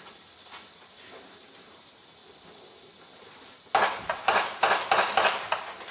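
A rapid string of loud gunshot cracks, several a second, from a gun fired about 100 feet away, breaking in suddenly about two-thirds of the way through. Before them only a steady high insect hum is heard.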